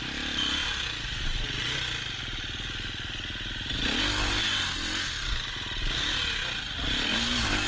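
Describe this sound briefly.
Single-cylinder four-stroke engine of a Husqvarna FE250 enduro dirt bike running at low revs.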